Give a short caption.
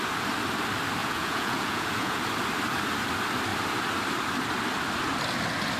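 Mountain stream rushing over and between rocks: a steady hiss and wash of flowing water.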